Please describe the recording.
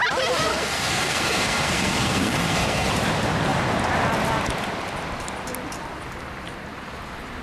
Soundscapes > Urban
Sea waves crashing on some south american shore
field-recording, people